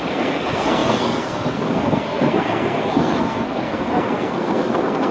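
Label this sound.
wind noise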